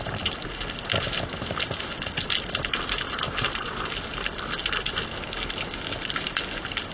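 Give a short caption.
Underwater ambience picked up by a camera in its housing: a steady faint hiss with many small scattered clicks and crackles, a few of them sharper and louder.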